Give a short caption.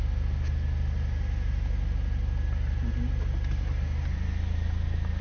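Mercedes-AMG CLA 45's turbocharged 2.0-litre four-cylinder idling, a steady low hum heard from inside the cabin.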